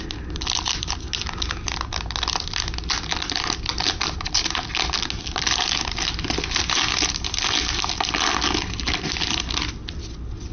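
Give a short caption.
Cellophane wrapper of a basketball card cello pack crinkling and tearing as it is opened by hand.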